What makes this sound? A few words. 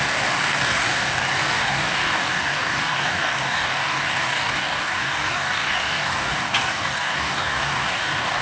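tractor engine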